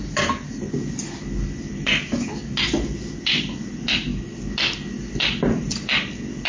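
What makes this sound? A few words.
clicks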